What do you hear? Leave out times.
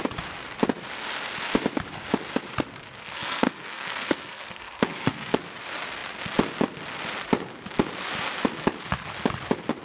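Aerial fireworks display.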